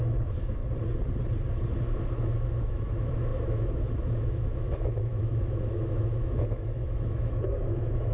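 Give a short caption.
Steady wind rush buffeting the microphone of a handlebar-mounted camera on a moving road bike, with tyre noise from the asphalt beneath.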